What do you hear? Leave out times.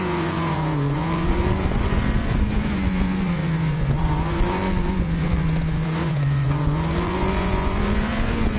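Toyota MR2 Spyder's 1.8-litre four-cylinder engine pulling hard on an autocross run, heard from the open-top cabin.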